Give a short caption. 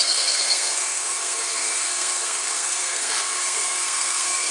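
CNC machining center cutting a cast pump housing.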